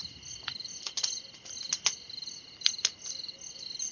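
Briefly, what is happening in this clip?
Crickets chirping steadily at night in a rapid pulsed rhythm with a thin steady high tone underneath.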